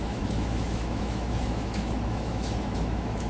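Steady low room hum with a few faint, short clicks scattered through it.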